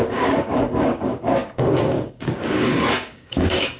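Pen scratching on brown pattern paper as it is drawn along a wooden curved ruler: a run of uneven rubbing strokes mixed with paper rustling. A dull knock comes near the end.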